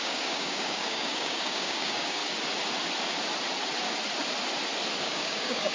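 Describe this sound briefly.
Waterfall rushing: a steady hiss of falling water.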